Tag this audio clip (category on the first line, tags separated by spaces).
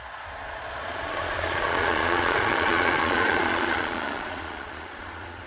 Soundscapes > Urban
Drive-by field-recording